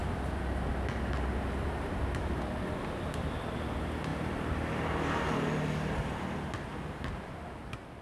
Small basketball court, Traffic Sound
Sony Hi-MD MZ-RH1 +Sony ECM-MS907
New Taipei City, Taiwan